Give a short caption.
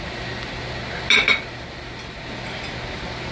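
A few light clinks of a metal spoon and dishes.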